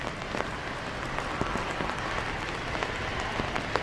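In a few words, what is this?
rain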